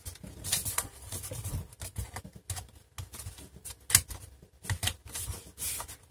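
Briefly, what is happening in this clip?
Removable battery of an HP Pavilion 15 laptop being pressed into its bay and latched: a scattered series of sharp plastic clicks and knocks.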